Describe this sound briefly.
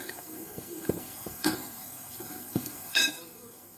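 Steel spoon clinking and scraping against a glass bowl while mixing a soft mashed potato and paneer filling.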